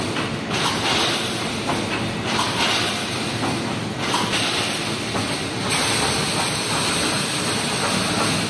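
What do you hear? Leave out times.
Automatic wire mesh welding machine running.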